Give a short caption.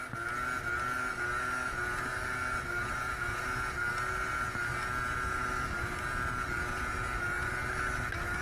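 Peugeot Vivacity scooter's engine running at steady revs through a wheelie, its pitch held flat. It cuts in after a moment of silence.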